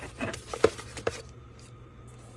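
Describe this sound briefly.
Paper leaflets and card sheets being handled: rustling and sliding paper with several sharp taps and clicks scattered throughout, over a steady low hum.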